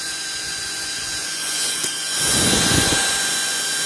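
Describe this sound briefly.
Spindle motor of a small DIY CNC engraving machine running steadily with a high whine.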